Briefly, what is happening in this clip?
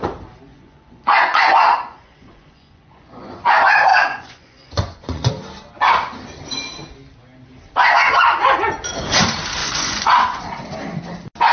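A dog barking, about a dozen loud, short barks at irregular intervals, some in quick runs of two or three.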